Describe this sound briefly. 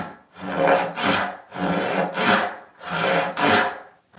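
Rob Cosman medium tenon saw cutting into a maple board.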